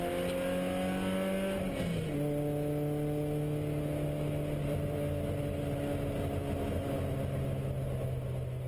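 Porsche 924 race car's four-cylinder engine at full throttle, heard from inside the cabin: revs rise, drop with a quick upshift about two seconds in, then hold nearly steady before the sound fades out near the end.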